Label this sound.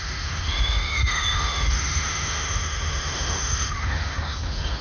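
RC helicopter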